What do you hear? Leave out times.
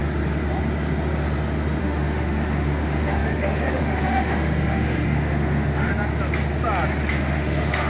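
Small crawler excavator's diesel engine running steadily.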